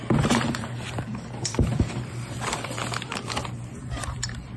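Plastic mailer bag crinkling and rustling as a boxed diamond painting kit is handled and pulled out of it. There are sharp crackles about a third of a second in and again just before two seconds.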